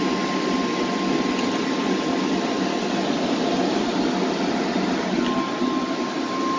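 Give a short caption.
Small electric blower fan feeding a blown ribbon-burner forge, running with a steady rushing hum and a thin whine.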